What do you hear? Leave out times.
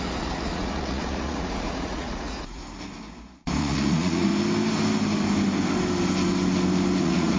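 GWR Class 165 diesel multiple unit approaching and running in.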